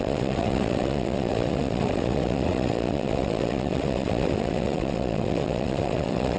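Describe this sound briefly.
Mini stock race car's four-cylinder engine running hard at lap speed, heard from an onboard camera under a dense, steady wash of engine, wind and road noise.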